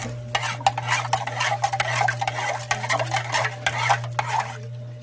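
Metal spoon stirring and scraping in a small metal pot of coffee on a wood-fired stove: a dense, irregular run of small clicks and scrapes that thins out near the end, over a steady low hum.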